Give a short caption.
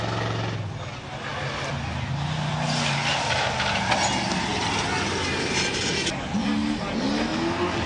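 Off-road prerunner race trucks running hard on a dirt track, their engines revving up and down in repeated rising and falling surges as they take turns and jumps.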